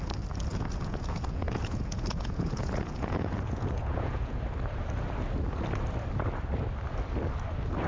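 Wind buffeting an action-camera microphone, a loud low rumble, with a scatter of short knocks and rattles through it.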